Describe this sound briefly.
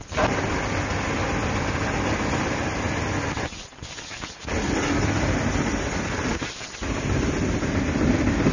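Bizon Super Z058 combine harvester running under load while cutting rapeseed: a steady din of diesel engine and harvesting machinery.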